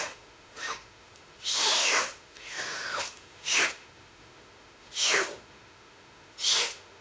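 A series of about seven breathy whooshes blown through pursed lips, imitating wind. Each is short, several slide downward in pitch, and there are quiet gaps between them.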